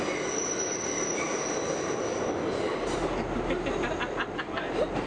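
Moving New York City subway car heard from inside: loud steady rumble of wheels on the track, with a thin high wheel squeal that stops about halfway through.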